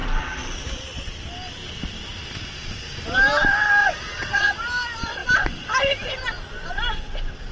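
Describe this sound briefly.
Ride passengers, children among them, yelling and shrieking in short bursts as the amusement ride swings them.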